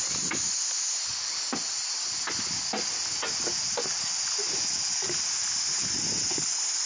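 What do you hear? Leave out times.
A steady, high-pitched chorus of summer insects fills the air, while footsteps on a dirt trail give irregular short crunches.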